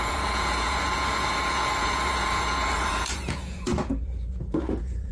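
Heat gun blowing steadily while warming a textured grip wrap, then switched off abruptly a little under three and a half seconds in. A few sharp knocks follow.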